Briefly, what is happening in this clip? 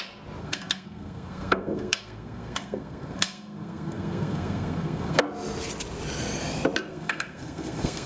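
Irregular metal clicks and knocks from a socket wrench working bolts inside the Ridgid R4512 table saw's cabinet, as the bolts are tightened down.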